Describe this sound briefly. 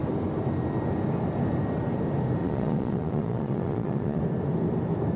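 Steady cabin noise of a Boeing 777-200 in cruise, heard inside the cabin: the dense rush of airflow and the drone of its jet engines, with a faint high whine whose pitch jumps abruptly a few times.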